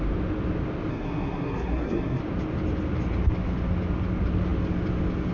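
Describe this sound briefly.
Steady low mechanical hum with a constant tone, like household ventilation running.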